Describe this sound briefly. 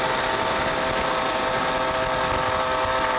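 A small engine running at a constant speed, giving a steady whine made of several tones that hold their pitch throughout, over an uneven low rumble.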